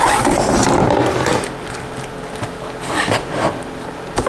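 Cardboard packaging and plastic wrap rustling and scraping as parts are lifted out of a box, busiest in the first second and a half, then quieter with a few light knocks.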